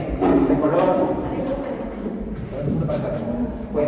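Schoolchildren talking among themselves in overlapping chatter, with a few light knocks of objects being handled.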